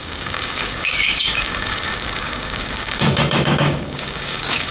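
Butter sizzling as it melts into hot caramelised sugar in a nonstick pan, with a few clinks and scrapes of a spoon against the pan, the sharpest about three seconds in.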